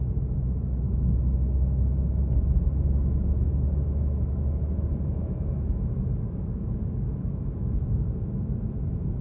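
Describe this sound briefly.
A car being driven, a steady low rumble of engine and road noise.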